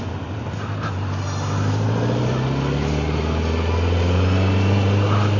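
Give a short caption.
Honda CBR1100XX Blackbird's inline-four engine pulling away under riding wind rush.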